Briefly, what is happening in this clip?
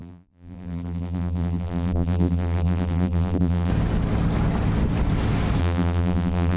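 Wind buffeting the microphone aboard a sailing yacht under way, over a steady low engine hum and the rush of water along the hull.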